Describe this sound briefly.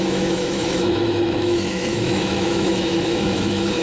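Bench grinder fitted with a wire wheel, running with a steady motor hum while a rusty steel billhook blade is pressed against it. The wire bristles scrub rust off the blade in a continuous scratchy hiss, with brief breaks when the blade lifts off the wheel.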